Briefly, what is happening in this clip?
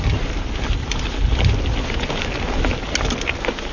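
Mountain bike rolling over a rough trail: tyre noise and bike rattle with scattered sharp clicks and knocks, over a low wind rumble on the chest-mounted microphone.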